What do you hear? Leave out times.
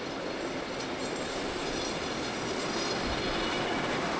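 A heritage Tait electric multiple unit passing through a station.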